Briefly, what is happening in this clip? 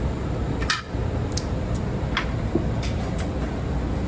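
Kitchen shears snipping and cracking through cooked king crab leg shell: a series of sharp clicks.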